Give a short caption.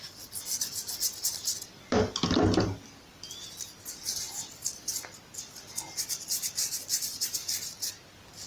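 Toothbrush bristles scrubbing a small hard black piece, in stretches of faint scratchy rubbing, with a few louder knocks and clatters from handling the piece and the plastic cup.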